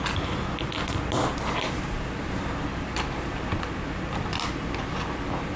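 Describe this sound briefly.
Plastic Lego bricks clicking and tapping as they are picked from a tabletop and pressed together.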